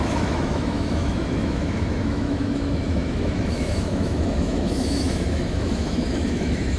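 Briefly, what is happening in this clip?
Freight cars of a mixed manifest train (boxcars, tank cars, covered hoppers) rolling steadily past, a continuous loud rumble of steel wheels on rail.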